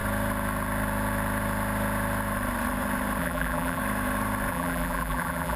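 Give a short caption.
Riding lawn mower engine running steadily up close under way, its note shifting a little now and then.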